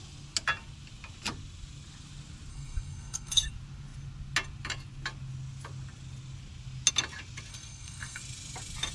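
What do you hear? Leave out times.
Steel wrench and pliers clicking and clinking on a tie rod end's nut as it is worked off the stud, in irregular sharp ticks, single and in quick little runs, over a steady low hum.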